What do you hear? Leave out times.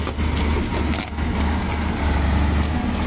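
Holland mobile flash butt rail welding machine running, a loud steady mechanical drone with a deep hum.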